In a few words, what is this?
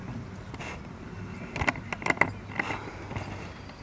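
ambience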